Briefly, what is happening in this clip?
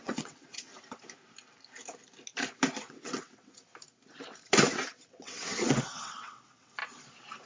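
Cardboard shipping box being handled and opened by hand: irregular rustling, scraping and tearing of cardboard with scattered sharp knocks.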